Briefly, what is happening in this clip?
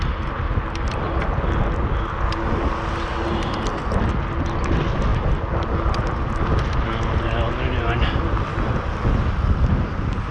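Wind rushing over a bicycle-mounted action camera's microphone while riding along a city street, with a steady deep rumble, scattered clicks and rattles from the road, and passing car traffic.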